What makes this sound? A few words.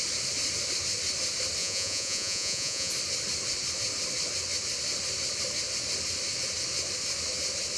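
outdoor ambience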